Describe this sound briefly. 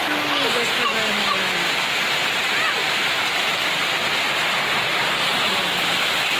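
Heavy rain pouring down in a steady, even rush that does not let up.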